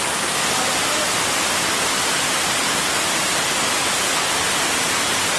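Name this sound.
waterfall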